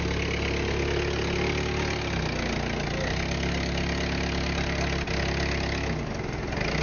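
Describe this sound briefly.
LPG-fuelled Yale forklift engine running, its speed shifting a couple of times as the forklift is driven.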